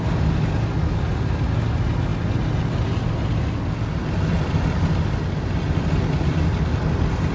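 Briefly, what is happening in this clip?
Steady low rumble of road and engine noise heard from inside a car cruising on a highway.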